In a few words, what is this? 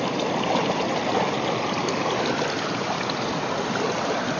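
creek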